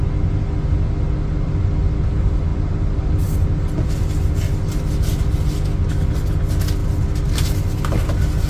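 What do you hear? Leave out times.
Steady low room hum, with a few scattered light clicks and scrapes from handling packaging and a snap-off utility knife.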